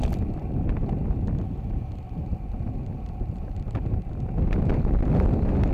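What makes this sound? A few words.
wind noise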